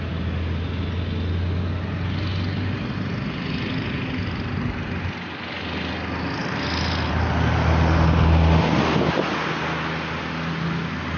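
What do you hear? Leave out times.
Road vehicles passing.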